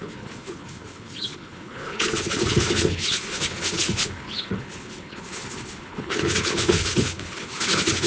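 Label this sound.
paintbrush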